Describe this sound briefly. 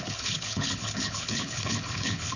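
Sambal ingredients (pineapple, shallots, chilies, salt, shrimp paste) being crushed and ground with a pestle in a mortar: continuous rhythmic rubbing and scraping, with a few sharper knocks.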